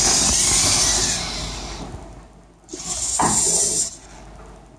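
Hobby servos of a desktop robot arm whirring as the arm moves, in two bursts: a long one that fades over about two seconds, then a shorter one about three seconds in, with a knock soon after it starts.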